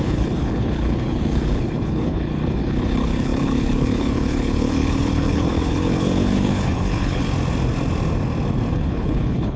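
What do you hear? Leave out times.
Beta 500 RR dirt bike's single-cylinder four-stroke engine running under way, its pitch rising and falling several times as the throttle is opened and closed.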